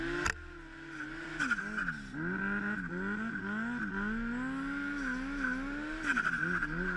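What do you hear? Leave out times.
Turbocharged Yamaha Apex snowmobile's four-stroke four-cylinder engine revving up and down again and again under load in deep powder.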